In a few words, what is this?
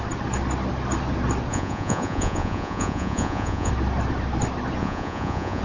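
computer mouse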